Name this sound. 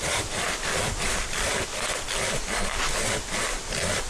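hand saw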